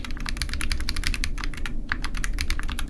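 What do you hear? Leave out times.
Fast continuous typing on an OwLab Mr Suit custom mechanical keyboard with lubed Zaku switches, GMK ABS keycaps and a POM plate, built with case foam only. The keystroke clacks run densely together, broken by a few brief pauses.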